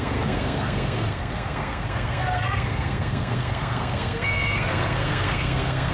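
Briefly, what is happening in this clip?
Heavy diesel machinery running steadily: the engine of a truck-mounted crane hoisting a steel bridge beam.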